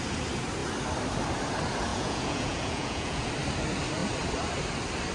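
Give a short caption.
Steady rushing of a waterfall, an even, unbroken roar of falling water.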